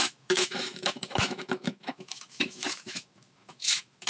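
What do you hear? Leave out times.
Plastic LEGO bricks clattering and clicking as pieces are picked out of a loose pile on a hard tabletop and pressed together, in irregular bursts of sharp clicks with short pauses between.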